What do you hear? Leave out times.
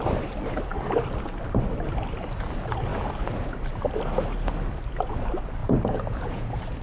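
Kayak paddle strokes dipping and splashing in calm river water.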